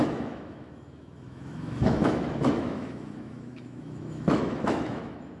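Diwali firecrackers going off: a series of sharp bangs, about seven, coming in twos and threes, each with a short echoing tail.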